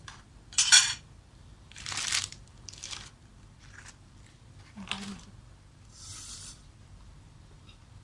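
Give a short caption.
Eating sounds at close range: scattered clicks of forks and spoons against a stainless steel pot and metal tray, with chewing and slurping of noodles.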